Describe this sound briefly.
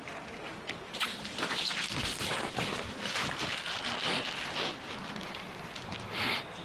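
A murmur of background voices with irregular knocks and rustles, such as footsteps and a backpack being handled.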